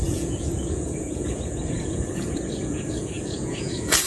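Wind buffeting the microphone as a steady low rumble, with faint chirping in the background, and a single sharp click about four seconds in, after which the rumble drops away.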